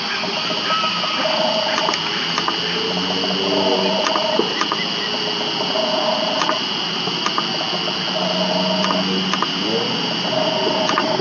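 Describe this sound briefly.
A steady high-pitched trilling night chorus of small calling animals runs without a break.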